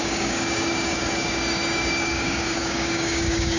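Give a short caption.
A small motor running steadily, a constant hum under an airy rushing noise. Low rumbles of wind on the microphone come and go several times.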